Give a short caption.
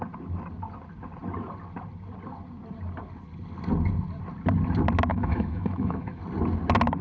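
Low, uneven wind and water noise on a camera mounted on a Hobie 16 catamaran sailing in light wind, with a few sharp knocks.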